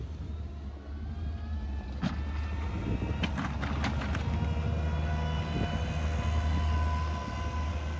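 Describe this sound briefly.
Diesel engine of a compact wheel loader fitted with a front snow plow blade, running with a steady low drone and a whine above it as it drives past.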